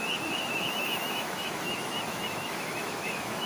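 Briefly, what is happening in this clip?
Shallow river flowing around boulders: a steady rushing of water, with a faint high chirping over it.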